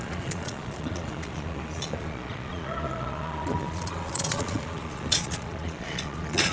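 Scattered light scratches, rustles and sharp little clicks of a cat and her kitten wrestling in a cloth-lined wicker basket, over a faint low background noise.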